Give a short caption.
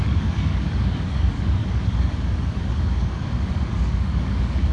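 Freight train rolling past at a distance, a steady low rumble.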